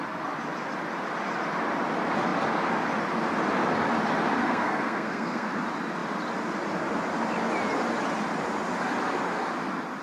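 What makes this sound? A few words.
city ambience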